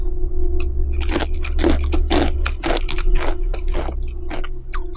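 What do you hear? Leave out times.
Close-miked chewing of crunchy chocolate flake cereal.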